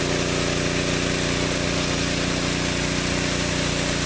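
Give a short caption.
Four-nozzle pressure-wash water broom spraying high-pressure water onto concrete, a constant hiss of spray over the steady hum of the pressure washer's engine and pump.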